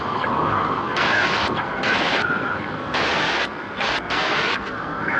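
Static-like hiss coming in four or five short bursts over a steady background noise, with a few faint whistling glides.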